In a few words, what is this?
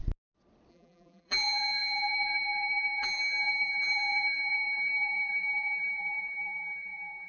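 bowl bell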